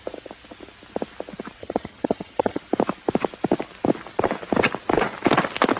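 A horse galloping on a dirt track toward the listener, its quick hoofbeats growing steadily louder as it approaches and loudest near the end.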